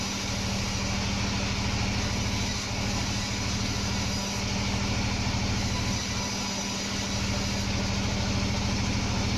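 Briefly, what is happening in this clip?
Band sawmill running steadily, its vertical band-saw blade ripping boards of wadang wood as they are fed through: a constant machine hum under the hiss and rasp of the cut.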